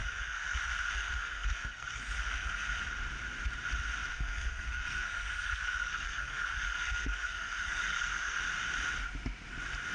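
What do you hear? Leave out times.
Snowboard sliding and scraping over packed snow in a continuous loud rush, with an uneven low rumble underneath, heard through a board-mounted or body-worn action camera.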